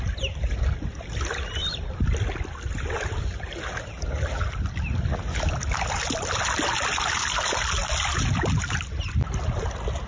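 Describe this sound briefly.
Wind rumbling on the microphone.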